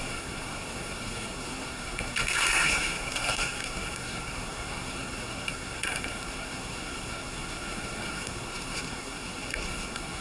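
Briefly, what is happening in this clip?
A small hooked fish splashing at the water's surface as it is lifted out beside a kayak.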